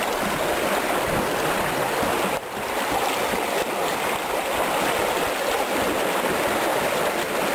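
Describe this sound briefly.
Water rushing and splashing along the hulls of a 17 ft Windrider trimaran under sail.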